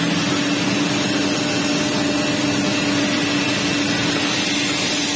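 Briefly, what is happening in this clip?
Steady hum and hiss of running factory machinery, with one constant low drone and no change in level.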